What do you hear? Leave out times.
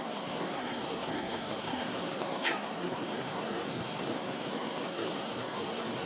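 A chorus of many field insects chirring in a continuous high-pitched drone that never breaks, with a couple of faint clicks.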